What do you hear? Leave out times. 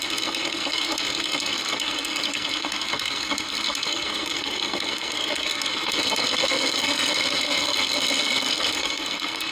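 Motorcycle drive chain running with the engine in gear and the rear wheel spinning on a paddock stand, heard through a contact microphone as a steady mechanical run full of fast clicks and rattles.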